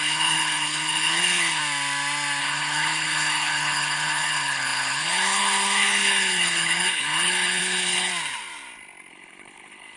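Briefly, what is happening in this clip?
Stihl chainsaw revving up and cutting through a red oak stem under load, its pitch dipping and recovering as the chain bites.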